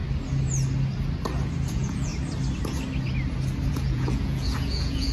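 Tennis balls struck with rackets during a rally on a clay court: three sharp pops about a second and a half apart. Birds chirp over a steady low hum.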